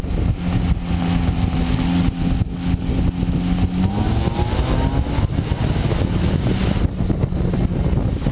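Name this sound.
car exhaust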